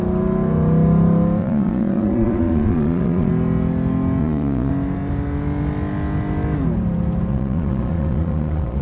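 Ford F-150's naturally aspirated V6 accelerating, its pitch climbing steadily for about seven seconds. The pitch then drops suddenly as the six-speed automatic, shifted in manual mode, takes the next gear. After that the engine holds a steady, lower note.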